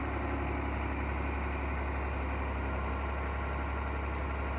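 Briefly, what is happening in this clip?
John Deere 4010's six-cylinder diesel engine running with a steady low throb.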